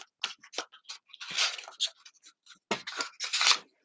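Small cardboard boxes for Framework laptop expansion cards being handled on a table: a string of short scrapes, rubs and taps, busiest about three seconds in.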